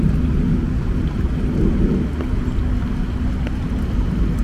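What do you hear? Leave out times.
Light rain pattering and dripping over a steady low hum.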